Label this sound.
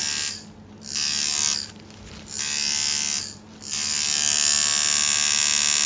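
tattoo machine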